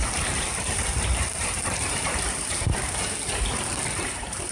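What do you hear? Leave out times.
Rain falling at night: a steady hiss of rain and running water.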